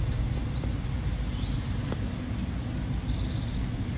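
Steady low background rumble, with faint, short, high bird chirps scattered through it.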